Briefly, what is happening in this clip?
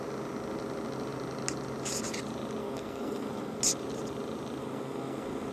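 Steady low background hum with a few brief, high-pitched ticks.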